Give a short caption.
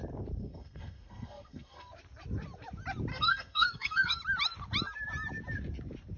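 Caucasian Shepherd puppies whining and whimpering in many short, high-pitched cries, a few of them drawn out.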